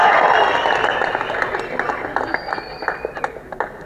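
Audience applause that dies away over the first couple of seconds, thinning to a few scattered hand claps near the end.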